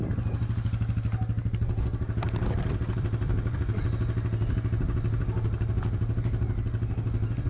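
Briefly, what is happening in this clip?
Yamaha Grizzly 700 ATV's single-cylinder four-stroke engine idling evenly at a constant speed, with a steady low pulsing beat and no revving.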